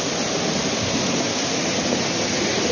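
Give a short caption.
Waterfall heard from right beside its falling curtain: a steady rush of water pouring down onto rock.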